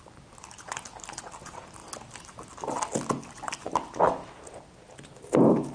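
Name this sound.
dog chewing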